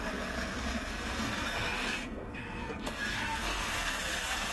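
Battery-powered toy tow truck's small motor and plastic gears whirring and grinding as it drives over paving stones, easing off briefly about two seconds in.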